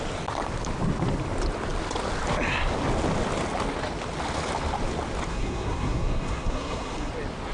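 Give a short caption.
Wind buffeting the microphone over waves washing against jetty rocks.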